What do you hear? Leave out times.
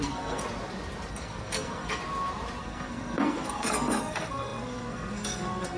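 Steel hand wrench clinking against the bolts on the flange of a jet-engine combustor part: scattered light metal clinks.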